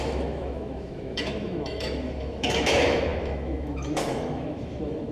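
A few metal clanks and rattles from a mine shaft lift's gates and cage, the loudest about two and a half seconds in, over a steady low hum.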